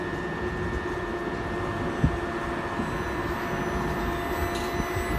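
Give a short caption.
Southeastern Class 395 high-speed electric train standing at the platform, its onboard equipment giving a steady electric hum with several held tones.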